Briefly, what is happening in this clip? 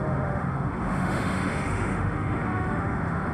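Steady outdoor road-traffic noise with wind rumbling on a phone microphone.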